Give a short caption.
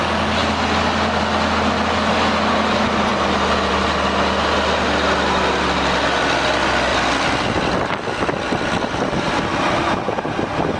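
John Deere 9300 four-wheel-drive tractor's diesel engine running steadily as the tractor drives around, its pitch shifting a few times.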